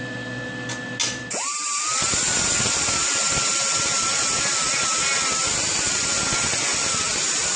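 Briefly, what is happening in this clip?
Right-angle air grinder with a 2-inch 80-grit Roloc sanding disc running at a steady high whine while rounding off a spoon.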